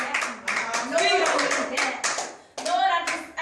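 Rhythmic hand clapping, about four claps a second, under a woman's excited preaching. The clapping stops briefly about two and a half seconds in, then starts again.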